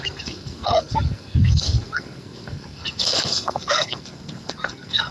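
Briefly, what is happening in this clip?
Young grey francolins giving many soft, short chirping call notes while dust-bathing in dry dirt, with a few brief bursts of scuffling in the soil.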